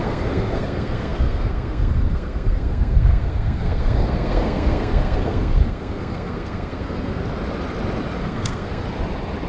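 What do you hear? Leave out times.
Surf washing over a rocky shoreline.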